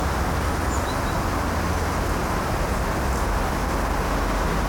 I just wonder how little birdies can live in this machine hell. Recorded at the centre of capital, amongst the pillars of operahouse
10 February, 13:30